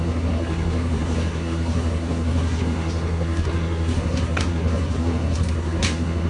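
Steady low hum, like a household appliance running, with a few faint clicks and light handling sounds from a glass and food being picked up and set down.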